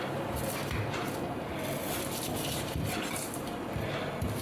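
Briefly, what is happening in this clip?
Kitchen knife cutting raw pork neck on a wooden chopping board.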